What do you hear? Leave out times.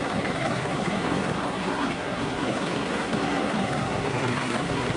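Tractor's diesel engine running steadily.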